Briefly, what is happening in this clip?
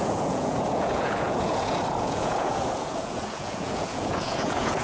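Engine and propeller of an ultralight flying boat running at speed as the inflatable hull skims across the water, under heavy wind buffeting the microphone and water rushing past the hull.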